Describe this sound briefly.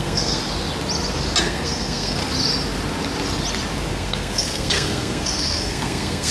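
Raw chicken pieces being put by hand into hot coconut oil and roasted spice masala in a metal wok, sizzling.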